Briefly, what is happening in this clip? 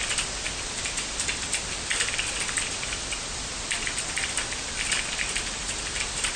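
Typing on a Logitech G413 mechanical keyboard with Romer-G switches: a quick, uneven run of key clicks over a steady hiss.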